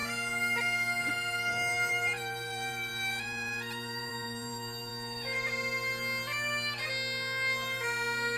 vianden, castle, pipe organ corp
On the castle terrace. A pipe organ group from the Czech Republic playing during the annual medieval castle festival.
Vianden, Schloss, Dudelsackgruppe
Auf der Schlossterrasse. Eine Dudelsackgruppe aus der Tschechischen Republik spielt während des jährlichen Mittelalterfestes.
Vianden, château, groupe de joueurs de cornemuse
Sur la terrasse du château. Un groupe de joueurs de cornemuse tchèques joue pendant le festival médiéval annuel au château.
Project - Klangraum Our - topographic field recordings, sound objects and social ambiences
Vianden, Luxembourg, 12 August 2011